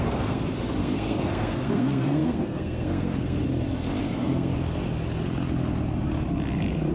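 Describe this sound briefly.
Yamaha YFZ450R quad's single-cylinder four-stroke engine being ridden hard around a motocross track, revving up and backing off again and again.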